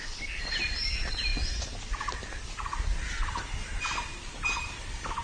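Several birds calling: short repeated chirps and a few rising and falling whistles over a low rumble.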